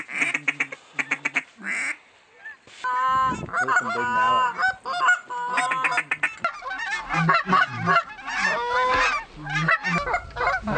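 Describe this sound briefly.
Canada geese honking.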